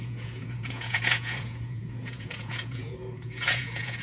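Paper rustling and crinkling in short bursts as homemade paper squishies are handled.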